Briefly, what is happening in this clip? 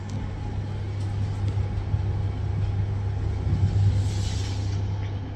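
OTIS 2000 passenger lift car travelling in its shaft.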